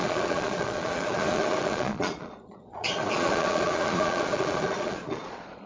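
Straight-stitch sewing machine running as fabric is stitched, in two runs: it stops briefly about one and a half seconds in, starts again, and slows to a stop near the end.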